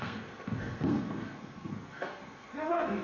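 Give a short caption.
A physical struggle between two people: scuffling and knocks.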